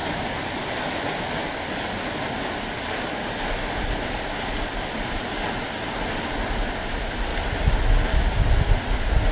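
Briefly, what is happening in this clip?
Waterfall.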